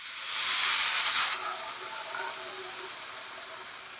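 Beer poured from a can into a hot frying pan of browned beef short ribs, the liquid hissing and sizzling loudly as it hits the pan. The hiss builds for about a second and a half, then drops off sharply to a quieter, steady sizzle.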